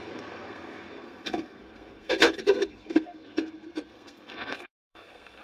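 Metal pan lid clinking and knocking against the rim of a cooking pan as it is handled and set on, several sharp clinks with a short ring, the loudest about halfway through. Before that, a steady low hiss, as of cabbage curry simmering.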